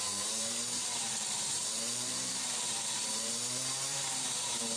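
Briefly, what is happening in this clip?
Small two-stroke moped engine.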